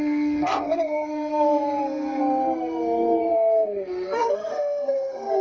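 Several Old English Sheepdogs howling together in long, overlapping howls that slide slowly down in pitch, with a short sharp yip about half a second in.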